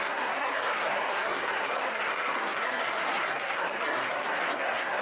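Audience applauding steadily, with voices calling out and cheering over the clapping.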